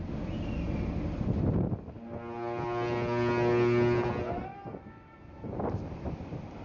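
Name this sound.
ship horn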